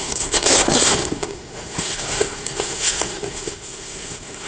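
Close rustling and scraping of nylon backpack fabric as a dry bag is pressed into the pack and the drawstring is pulled, loudest in the first second or so, then fainter scattered rustles and small clicks.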